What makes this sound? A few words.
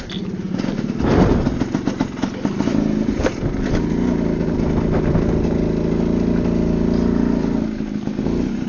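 motorbike engine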